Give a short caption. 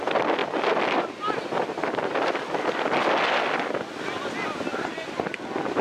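Wind buffeting the camera microphone with a steady rushing noise, mixed with rugby players and spectators calling and shouting.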